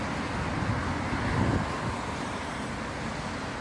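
Steady low rumble of road traffic on a town street, swelling slightly as a vehicle passes about one and a half seconds in.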